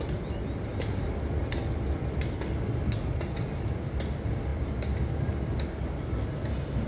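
Passenger train behind a WDP-4D diesel locomotive running, heard from an open coach door: a steady low rumble with irregular clicks of wheels over rail joints and a faint high steady whine.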